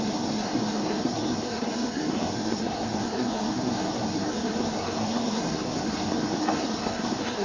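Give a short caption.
Sugar syrup being stirred in a pot for bee fondant, with a few short knocks of the stirrer against the pot over a steady rushing background noise.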